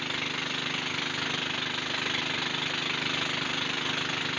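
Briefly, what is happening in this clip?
Engine of a wooden motorboat running steadily at cruising speed, with the rush of water along the hull.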